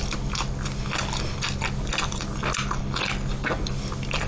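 Close-miked chewing of a mouthful of thick, sauce-coated instant jjajang noodles, with irregular wet clicks of the mouth several times a second.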